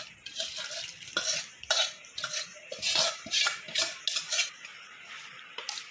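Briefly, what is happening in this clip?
Steel spoon stirring a thick, grainy pickle mixture in a stainless-steel bowl.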